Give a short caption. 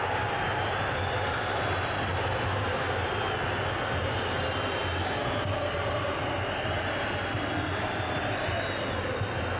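Football stadium crowd noise: continuous chanting and shouting from the stands.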